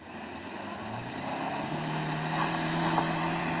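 Maruti Suzuki Vitara Brezza's engine running under load as the SUV pulls through deep mud, a steady drone that grows louder as it comes closer.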